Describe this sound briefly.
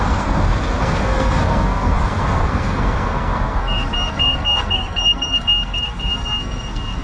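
Road traffic passing at a junction.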